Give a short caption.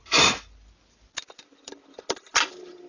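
Small steel pop rivets rattling in a plastic box and clicking metal handling.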